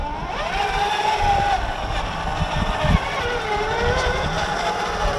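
Radio-controlled scale crawler truck's motor and gears whining as it drives up, the pitch rising and falling with the throttle.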